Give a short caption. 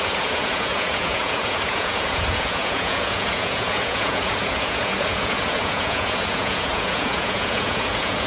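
Small waterfall pouring over rocks into a stream.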